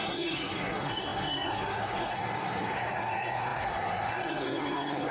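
Vehicle horns honking several times at different pitches, including a longer low honk near the end, over the loud babble of a large crowd and street traffic.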